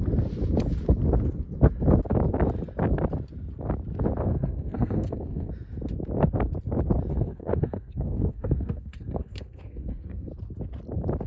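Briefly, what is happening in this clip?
Footsteps on loose rock and scree, irregular steps of a climbing hiker, over a steady low rumble of wind on the microphone.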